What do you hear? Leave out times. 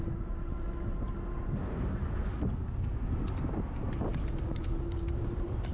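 Wind noise on the microphone during an e-bike ride, with a steady whine that comes and goes and scattered clicks and rattles.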